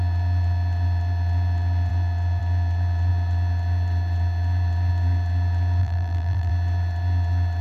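Diesel furnace running steadily after ignition: a loud, even low hum from its blower and burner, with several steady whining tones above it.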